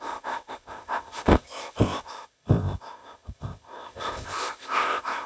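Short thuds and knocks as a wooden wardrobe door is handled and opened, with a man's heavy breathing and gasps and a faint steady hum underneath.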